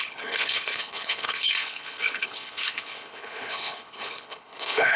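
Steel tool parts clinking and jingling together as a brake caliper piston wind-back tool is handled, most of it in the first three seconds. A short scrape follows about five seconds in.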